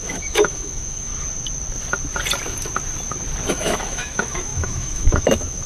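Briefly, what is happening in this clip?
Steel cleaver chopping small fish into bait on a wooden boat gunwale: a few scattered knocks and scrapes.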